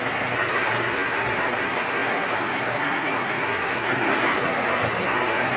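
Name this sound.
background noise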